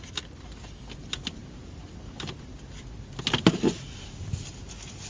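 Light plastic clicks and taps of hands handling a small dashboard-mounted monitor and its cables, with a quick cluster of louder clicks and knocks about three and a half seconds in.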